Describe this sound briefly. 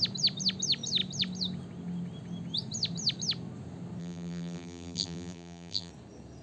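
White-headed munia singing.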